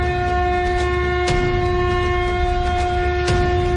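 A conch shell (shankha) blown in one long, steady held note. Sharp strikes come about every two seconds over a low rumble.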